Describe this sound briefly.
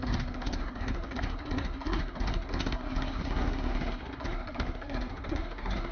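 Massey Ferguson 1035 DI tractor's three-cylinder diesel engine idling steadily, with a rapid even beat.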